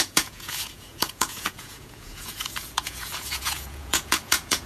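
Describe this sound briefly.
Fingernails tapping on hollow pink plastic toys, a toy hair dryer and a toy handbag, in quick runs of sharp clicks with short pauses between.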